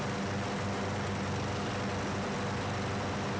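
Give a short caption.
Several small walk-behind lawn mower engines running together at a steady speed, a chorus of overlapping engine notes.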